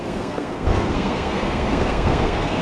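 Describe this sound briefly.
Ocean surf washing against coastal rocks in a continuous rush, with wind buffeting the microphone.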